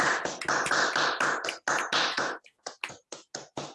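Applause over an online video call: a quick, steady run of hand claps that thins to a few separate claps after about two and a half seconds and stops near the end.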